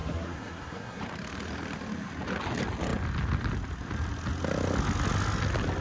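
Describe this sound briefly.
Quad bike (ATV) engine running while riding along a gravel track, with rattling over the rough surface.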